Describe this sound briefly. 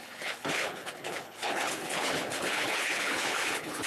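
A stainless-steel gas grill being heaved and shoved into a pickup bed: irregular metal clunks and scraping.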